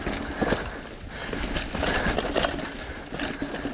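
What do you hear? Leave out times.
Mountain bike rolling over a leaf-covered dirt trail: the tyres rustle through dry leaves and the bike rattles and knocks over bumps and roots, with a steady run of small clicks and knocks throughout.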